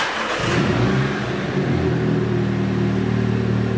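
2018 MINI John Cooper Works Convertible's 2.0-litre turbocharged inline-four starting: a brief burst as it cranks and catches, then a steady idle.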